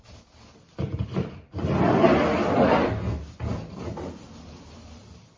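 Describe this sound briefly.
Extra-wide paint roller on an extension pole rolling paint onto a wall.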